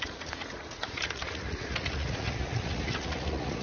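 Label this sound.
wind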